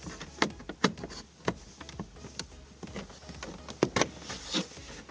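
Plastic dash speaker grille of a 2012 Dodge Journey being pried up with a plastic panel removal tool: a string of irregular sharp clicks and snaps as the tool works against the grille and its clips, over a low steady hum.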